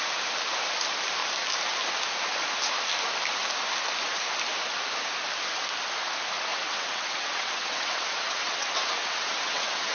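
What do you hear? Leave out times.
Steady rain falling, a constant hiss with scattered sharp drop ticks throughout.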